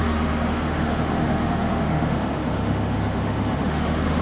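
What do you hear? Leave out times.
Mini excavator's diesel engine running steadily as the track is driven slowly around.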